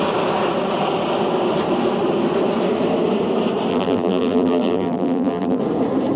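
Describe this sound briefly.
Formation of Red Arrows BAE Hawk T1 jets, each with a single Adour turbofan, flying past.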